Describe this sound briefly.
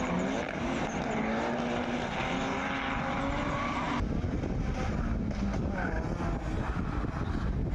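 Drift car's engine revving hard, its pitch swinging up and down as the throttle is worked through a slide.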